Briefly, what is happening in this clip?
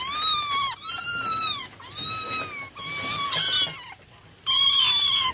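Young kittens mewing.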